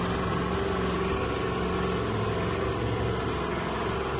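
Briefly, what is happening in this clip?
A heavy dump truck's diesel engine labouring steadily as the truck ploughs through deep floodwater, with water sloshing and churning around the wheels.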